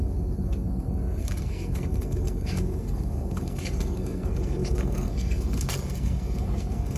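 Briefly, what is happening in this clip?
Propane burner flame burning with a steady low rush while a whole chicken is held in it to singe.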